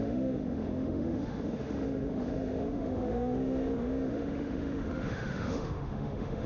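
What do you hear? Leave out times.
Two-stroke engine of a KTM 300 XC-W dirt bike, heard from on board, revving up and down again and again as it is ridden hard along a trail.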